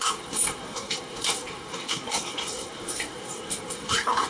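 Irregular light clicks and taps of small parts being handled at a workbench, with a quick cluster near the end.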